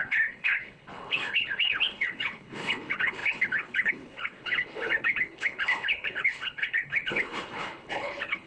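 Yellow-vented bulbul (trucukan) singing: a short loud burst, then a long, fast run of chattering notes that goes on almost without a break.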